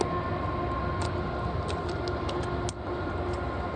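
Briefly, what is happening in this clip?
Approaching diesel freight locomotive heard from a distance: a steady low rumble with a faint steady whine over it.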